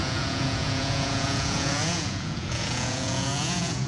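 Several small 50–90cc youth ATV engines racing on a dirt track, the pitch rising and falling twice as riders come off and back on the throttle, once near the middle and again near the end.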